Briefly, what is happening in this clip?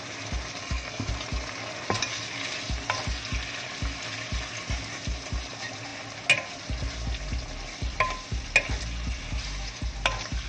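Food sizzling in a wok while a wooden spatula stirs it, with irregular taps and scrapes of the spatula against the pan over a steady sizzle.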